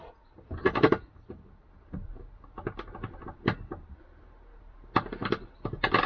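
A box spanner turning the kitchen tap's retaining nut under a caravan sink: scattered metal clicks and clinks, with a denser run of them about four and a half seconds in, as the nut is tightened.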